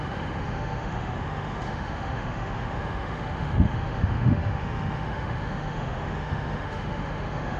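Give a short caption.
Class 220 Voyager diesel multiple unit standing at the platform with its underfloor Cummins diesel engines idling, a steady drone. A few short clunks break through.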